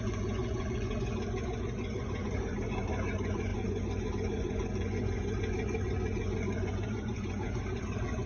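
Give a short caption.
Big-block V8 of a 1996 Sea Ray running at idle with a cam lope, test-run on its trailer with the MerCruiser outdrive sitting in a tub of water.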